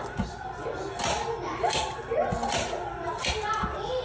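Kitchen knife chopping onion into small pieces on a metal baking tray: sharp blade strikes, about five, spaced under a second apart.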